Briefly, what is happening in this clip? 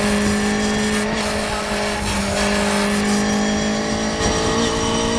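Small-engined Morgan race car's engine heard from the cockpit at high revs.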